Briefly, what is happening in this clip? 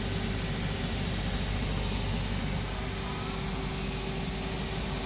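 Cobbler's finishing machine running with a steady hum, its spinning scouring wheel sanding the edge of a red Dainite rubber sole held against it.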